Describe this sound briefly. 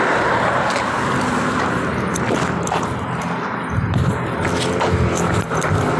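A motor vehicle passing close by.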